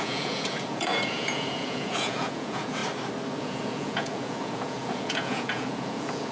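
Two sharp metal clanks, the first right at the start and the second about a second in, then a few light clinks: a lathe's cast-iron tool rest being moved and set in place in front of the wood blank.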